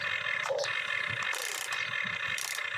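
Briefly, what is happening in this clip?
Toy RC excavator's small electric gear motors whirring as the boom and bucket dig.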